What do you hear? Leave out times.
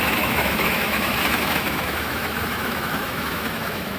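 A box truck driving along with skateboarders towed behind it, its engine and the skateboards' wheels rolling on asphalt making a steady rumble.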